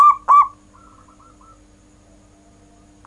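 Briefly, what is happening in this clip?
Zebra dove (perkutut) cooing.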